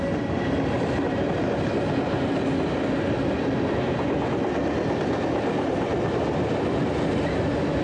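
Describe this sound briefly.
Freight train of covered hoppers and tank cars rolling steadily past at close range: a loud, continuous rumble of wheels on rail, with high-pitched wheel squeals coming and going.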